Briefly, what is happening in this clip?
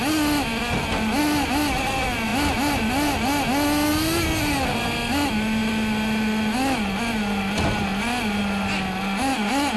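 Small nitro RC car engine heard onboard. It runs on and off the throttle with the pitch wavering up and down.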